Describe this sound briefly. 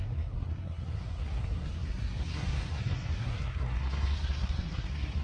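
Valtra T150's 6.6-litre six-cylinder diesel engine idling, a steady low rumble.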